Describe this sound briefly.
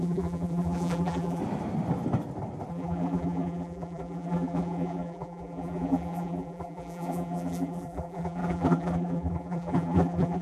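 Train rolling along the track: a steady rumble with the clickety-clack of wheels running over rail joints.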